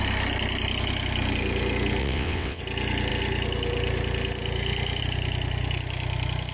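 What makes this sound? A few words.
excavator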